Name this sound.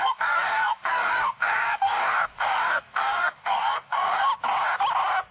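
waterhen call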